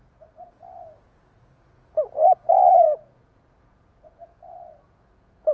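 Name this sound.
dove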